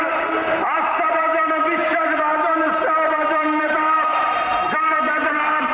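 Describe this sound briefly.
A man's voice speaking continuously through a public-address loudspeaker, with long held, drawn-out tones.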